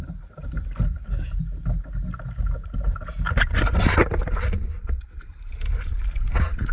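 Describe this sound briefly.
Steady low rumble of wind and sea around a plastic sit-on-top kayak.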